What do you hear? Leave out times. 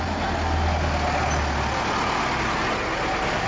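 Street traffic: a steady low rumble of motor vehicle engines, heavy vehicles among them, with a constant hiss of road noise.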